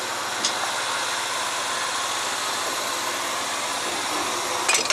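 Steady running noise of an old Berlin S-Bahn class 476 quarter-train creeping up to another unit. Near the end come several sharp metallic clanks close together as the couplers meet and lock.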